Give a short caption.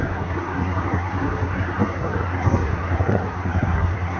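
Steady low hum and rumbling background noise, with many small knocks and clicks scattered through it.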